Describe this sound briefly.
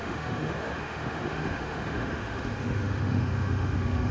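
Yamaha Grizzly 450 ATV's single-cylinder four-stroke engine running while riding, its note easing off and picking up again several times as the throttle and speed change.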